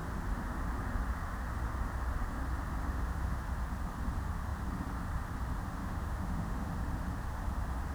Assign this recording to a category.
Soundscapes > Nature